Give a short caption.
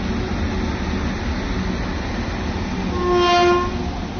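A freight train hauled by a pair of Indian Railways electric locomotives rumbles past steadily.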